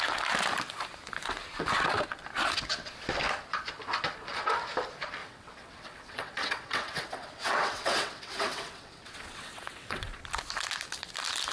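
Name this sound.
card wrapper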